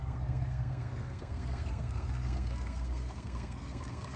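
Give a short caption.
Dirty water from a CNC plasma table's water tray gushing out of a PVC drain pipe and splashing onto wet ground, with a steady low rumble underneath.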